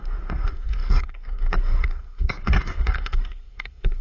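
Rubbing, scraping and knocking of a hand handling the action camera as it is taken off its mount, over an uneven low rumble, with sharper knocks near the end.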